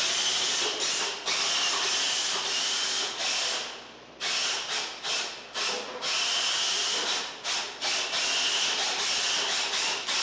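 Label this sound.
robot motor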